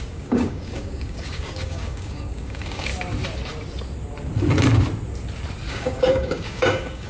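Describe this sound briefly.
Scattered knocks and a scrape from hand tiling work with a trowel and buckets of tile adhesive.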